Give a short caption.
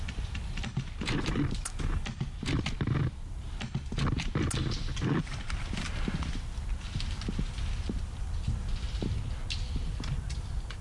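Rustling and handling noise from a player moving through dry brush and leaf litter, with heavy rumble on the microphone and many scattered clicks.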